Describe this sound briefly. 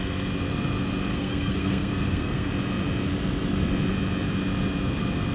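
Honda CBR250R's single-cylinder engine running steadily at cruising speed, heard from the rider's seat over a rush of wind and road noise.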